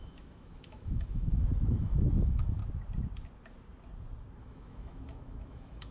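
Scattered light metallic ticks and clicks of a small hex key and bolts against an outboard's stator plate as the bolts are fitted by hand. A low rumble comes and goes, loudest between about a half and three seconds in.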